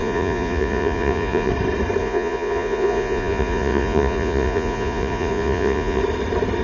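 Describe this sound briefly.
Waste-oil burner firing into a furnace, running with a steady, even sound and several held tones.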